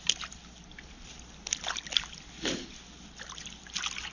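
Small, irregular water splashes and drips from a wooden landing net lying in shallow stream water while a brook trout moves in it and is handled; a few short splashes spaced through.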